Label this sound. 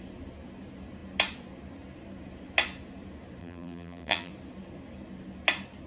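metronome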